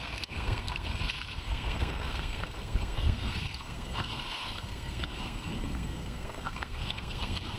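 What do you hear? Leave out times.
Wind buffeting the microphone and choppy water splashing and rushing against the hull of a small sailing canoe under way, a steady rush that swells and fades with the waves.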